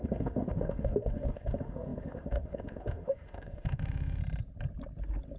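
Underwater sound of a scuba diver breathing through a regulator, with crackling, gurgling exhaled bubbles and a longer buzzing breath about three and a half seconds in.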